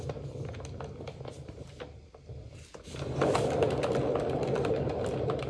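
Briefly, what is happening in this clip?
Painting turntable spinning with a steady whirring rattle and low hum, started again and again with brief stops between spins.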